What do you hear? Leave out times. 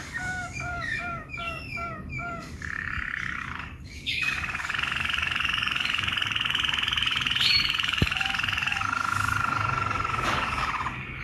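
Male Waterslager canary singing.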